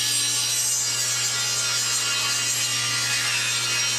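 Table saw ripping a stud-grade 2x4 lengthwise to width: a steady hiss of the blade cutting the wood over a low, even motor hum.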